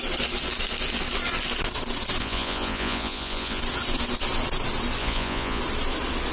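Marinated chicken leg pieces sizzling and crackling on a hot tawa, with a few sharp clicks of steel tongs against the pan; the sizzle grows quieter near the end.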